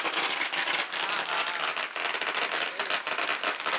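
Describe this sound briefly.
Firecrackers going off on the ground in a rapid, continuous run of sharp cracks and pops.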